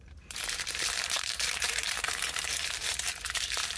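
Paper food wrapper crinkling and rustling as it is handled, starting about half a second in.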